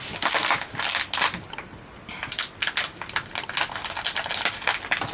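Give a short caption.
Plastic snack packet crinkling as it is handled and cut open with scissors: a run of irregular crackles and snips.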